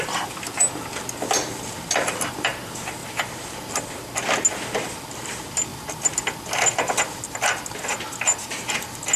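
Irregular light metallic clicks and taps of bolts, spacers and washers being fitted and handled while a bump stop is mounted, some coming in quick little clusters.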